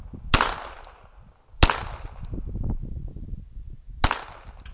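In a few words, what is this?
pistol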